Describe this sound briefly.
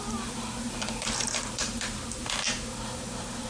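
Scattered, irregular light clicks and taps over a steady low hum.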